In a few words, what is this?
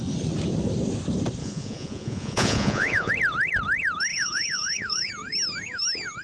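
explosion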